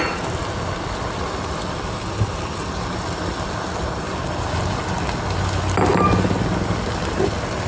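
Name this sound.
cookware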